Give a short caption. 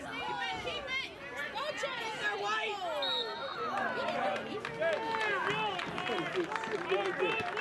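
Many voices talking and calling out at once: overlapping crowd chatter from spectators and players around a soccer field, with no single voice clear.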